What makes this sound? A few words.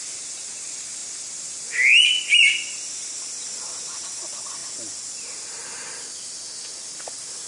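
bird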